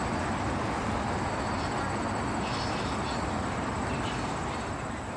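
Work train's gondola cars rolling along the rails, a steady rumble of steel wheels on track that begins to fade near the end as the train moves away.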